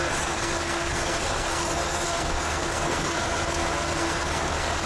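Steady engine and road noise of a moving vehicle, with a held hum through most of it and one sharp click near the end.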